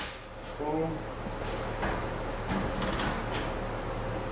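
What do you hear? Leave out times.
Laminated shelf boards being knocked and pressed down into the steel frame of a boltless storage rack, seated by hand so they lie flat. The knocks are short and scattered, some coming in quick runs of two or three.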